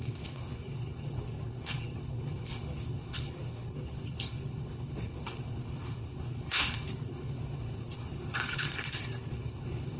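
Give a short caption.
Snow crab leg shells cracking and snapping by hand.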